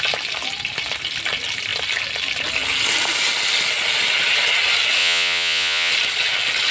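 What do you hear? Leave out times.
Small-shrimp fritters (tortang alamang) sizzling in hot oil in a wok, with a metal spoon clinking and scraping against the pan as they are turned.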